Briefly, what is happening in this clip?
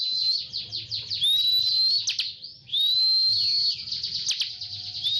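Bar-winged prinia (ciblek kristal) singing loudly without pause: very fast rattling trills alternating with repeated rising, upslurred whistled notes.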